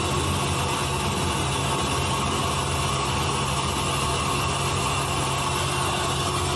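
Rockwell 20-inch vertical band saw running empty in high speed, a steady, unchanging motor and blade sound.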